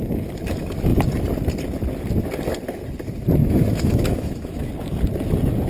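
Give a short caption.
Specialized Stumpjumper FSR XC full-suspension mountain bike ridden fast over a bumpy dirt trail.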